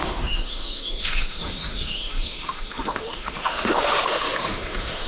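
Songbirds chirping, with water splashing and sloshing about a second in and again about three and a half seconds in as a small hooked carp is played in. A dull low bump right at the start.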